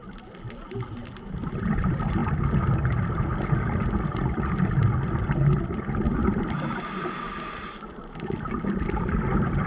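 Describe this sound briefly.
Scuba diver's regulator breathing underwater: about four long bubbling rumbles of exhaled air, with short high hisses between them.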